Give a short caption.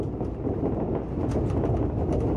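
Shonan Monorail 5000-series suspended monorail car running at speed, heard from the front of the car. Its rubber tyres and motors inside the overhead box-girder track make a steady running rumble, with occasional short clicks and knocks.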